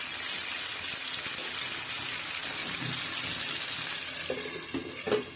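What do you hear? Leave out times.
Fish curry sizzling and bubbling in a frying pan as it is reheated, a steady hiss.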